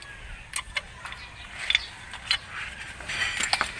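Scattered light metallic clicks and clinks as a rear drum brake shoe and its springs are handled and pulled free of the backing plate, with a cluster of clicks near the end.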